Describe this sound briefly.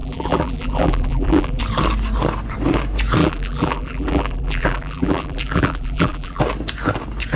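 Hard ice being bitten and chewed close to a clip-on microphone: a steady, unbroken run of sharp crunches.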